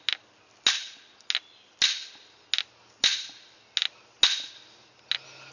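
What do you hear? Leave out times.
Hammer blows on a steel punch, beating a stuck piece out of an old ball joint.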